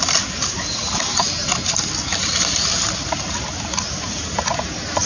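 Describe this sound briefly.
Outdoor ambience: scattered light clicks and rustles of dry leaf litter, with a few faint high chirps over a low rumble.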